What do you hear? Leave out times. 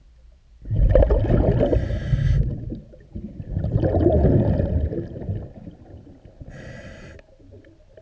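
Underwater.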